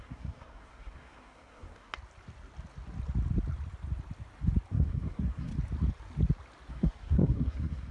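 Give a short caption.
Shallow creek flowing over a rocky bed, a steady rushing babble.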